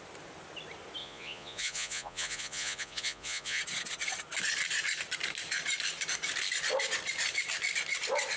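Fast, rough scraping strokes, many a second, on the copper wire leads of a rewound electric motor stator; they begin about a second in and stop abruptly near the end.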